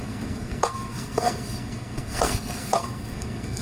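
A plate knocking against the rim of a stainless steel mixing bowl as grated cabbage is tipped in: four sharp knocks, the first with a brief metallic ring.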